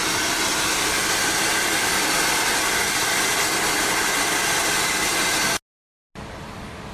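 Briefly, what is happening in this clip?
Hair dryer blowing steadily, with a faint motor whine over the airflow.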